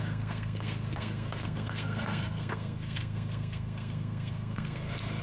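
Handling noise from screwing a stainless mesh strainer into a blue plastic pipe fitting: scattered small clicks and rustles. A steady low hum runs underneath.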